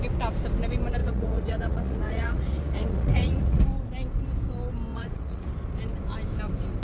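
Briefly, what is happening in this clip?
Car cabin noise while driving.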